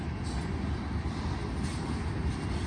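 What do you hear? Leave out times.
Freight train of boxcars and tank cars rolling past: a loud, steady rumble of steel wheels on the rails.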